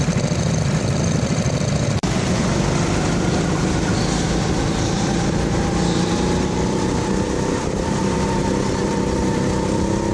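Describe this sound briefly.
Racing go-kart engine running hard, its pitch climbing in long rises along the straights and dropping off sharply several times as the throttle is lifted for corners.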